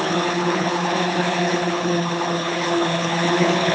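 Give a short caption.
Drone's propellers and motors buzzing with a steady pitch while it flies low.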